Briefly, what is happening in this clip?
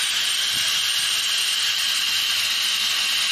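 Hand-held electric rotary tool carving wood. A high motor whine comes first.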